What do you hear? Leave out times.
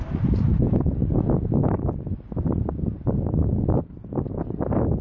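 Wind buffeting the camera's microphone in uneven gusts, with a rumble that rises and falls irregularly.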